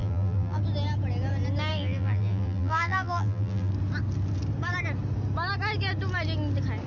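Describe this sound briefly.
Car interior noise at motorway speed: a steady low drone from engine and road, with children's voices calling out over it again and again.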